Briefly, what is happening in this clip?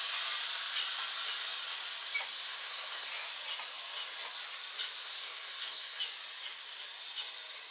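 LNER A3 Pacific 60103 Flying Scotsman's cylinder drain cocks blowing off steam in a loud, steady hiss as the locomotive starts away. The hiss fades slowly as it draws off, with a few faint clicks.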